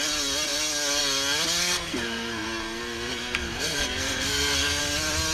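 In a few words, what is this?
dirt bike engine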